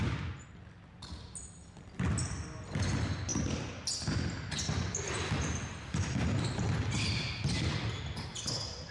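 A basketball bouncing on a hardwood court at irregular intervals, with short high squeaks of sneakers on the floor between bounces, echoing in a large gym.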